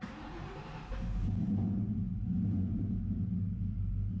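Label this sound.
car engine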